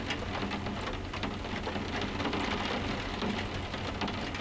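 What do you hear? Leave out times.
Steady soft rain tapping on windows, with scattered sharper drops standing out now and then.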